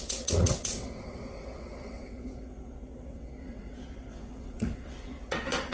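Gas stove burner's spark igniter clicking rapidly, about six clicks a second, then the burner lighting with a soft low thump about half a second in. A couple of light knocks near the end.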